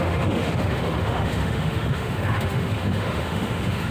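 Heavy rain pouring down, heard from the open doorway of a passenger train coach, over the low, steady rumble of the coach rolling slowly into a station.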